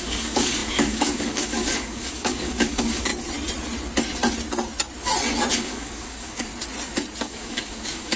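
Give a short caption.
Irregular light clicks and ticks of a metal slotted spoon stirring and knocking in an aluminium kadai, with dal frying in a little oil.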